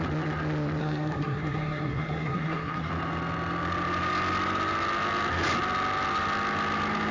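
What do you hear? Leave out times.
Suzuki Hayabusa 1300 inline-four motorcycle engine with an Akrapovic exhaust, running in a race car at speed.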